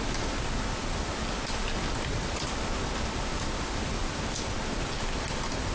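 Computer keyboard keys clicking in scattered, irregular keystrokes as commands are typed, over a steady background noise.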